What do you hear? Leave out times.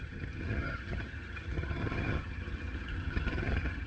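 Dirt bike engines running at low revs, the throttle blipped up and down as the bikes crawl over rough, rocky trail. Occasional clatter, scraping and sharp knocks come from the bikes striking rocks and branches.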